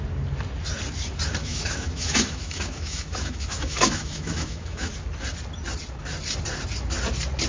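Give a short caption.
Long-handled scraper blade scraping dried paint off a shop-window glass pane in continuous, rapid scratching strokes, with a few sharper clicks along the way.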